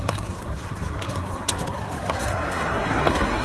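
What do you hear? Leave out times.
Road traffic on a bridge.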